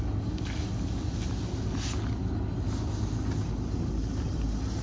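Combine harvester's diesel engine running with a steady low rumble.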